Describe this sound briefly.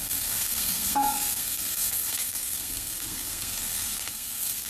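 Bacon sizzling on a hot seasoned steel griddle.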